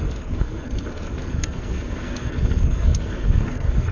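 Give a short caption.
Mountain bike rolling down dirt singletrack: wind buffeting the bike-mounted camera's microphone over a steady low rumble of tyres on the trail, with occasional sharp clicks and rattles from the bike.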